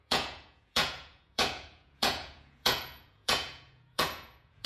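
Steady hammer blows on a steel suspension lower control arm, knocking the old ball joint loose: eight sharp, evenly spaced strikes about 1.5 a second, each ringing briefly.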